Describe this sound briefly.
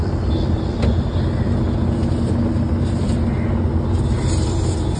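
Outdoor unit of a Samsung DC inverter split air conditioner running steadily, its compressor and fan humming, while it is charged with R32 refrigerant.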